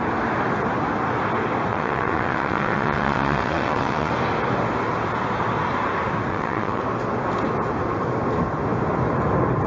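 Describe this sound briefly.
Twin-engine jet airliners taking off, their engines at takeoff power giving a steady loud roar.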